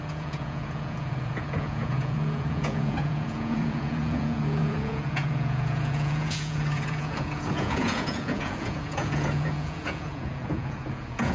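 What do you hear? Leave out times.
Lodal EVO split-body garbage truck running with a steady engine drone, with loud bangs and clunks at intervals.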